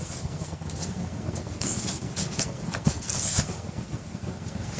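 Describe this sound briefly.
Outdoor yard ambience: scattered faint clicks and rustles, short high-pitched chirps that come and go, and a low steady hum.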